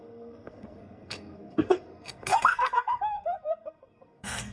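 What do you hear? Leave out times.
A person laughing in a falling run of short pulses.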